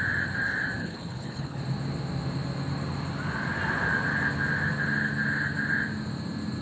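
A frog calling in two pulsing trills, one at the start lasting about a second and a half and a longer one of about two and a half seconds from three seconds in. A steady high insect whine and a low hum of distant traffic run underneath.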